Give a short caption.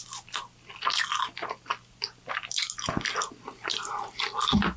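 A man chewing a big mouthful of a triple-patty burger: many short, irregular mouth clicks and smacks.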